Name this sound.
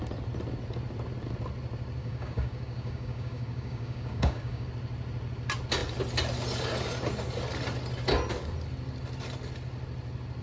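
garbage truck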